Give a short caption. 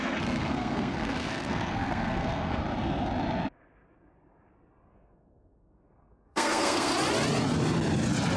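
Eurofighter Typhoon jet engines at high power: loud jet noise swelling and fading as the fighter passes close by. It comes in three stretches.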